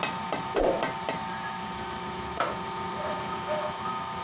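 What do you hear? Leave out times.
Steel hammer tapping on a Bajaj RE rear hub to seat the oil seal in the bore.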